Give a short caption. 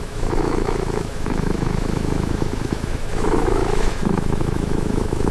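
Domestic cat purring close up, swelling and fading with each breath.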